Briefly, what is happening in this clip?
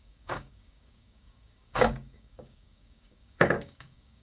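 A run of irregularly spaced sharp knocks and cracks, about nine in all.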